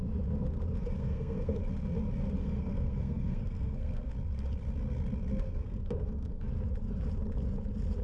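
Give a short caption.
Steady loud wind buffeting on the microphone over the rumble of a cyclocross bike being ridden across rough ground, with occasional light knocks and rattles.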